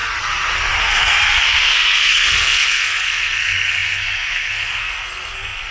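A vehicle passing close by on the street, its road noise swelling to a peak about two seconds in and then fading away.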